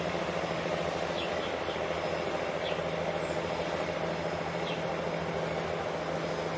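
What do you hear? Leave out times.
Steady low engine drone with a constant hum, unchanging throughout, with a few faint high bird chirps over it.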